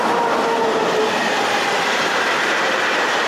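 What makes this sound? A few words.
freight train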